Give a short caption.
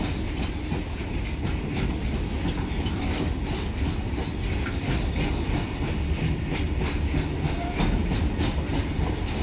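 A goods train of open-top steel freight wagons rolling past at close range. There is a steady heavy rumble, with repeated clacks of wheels over the rail joints and a few brief, faint wheel squeals.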